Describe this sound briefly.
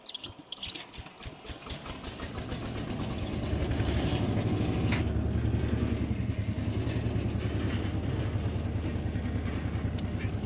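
Power tiller engine starting.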